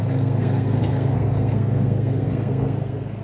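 Motor yacht's diesel engine running at steady cruising speed: a low, even drone with water rushing along the hull, easing off slightly near the end.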